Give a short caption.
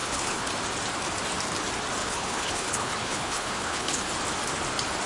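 Steady rain: an even hiss with a few faint drop ticks here and there.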